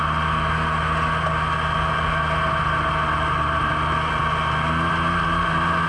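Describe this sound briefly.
Snowmobile engine running under way, heard from on board.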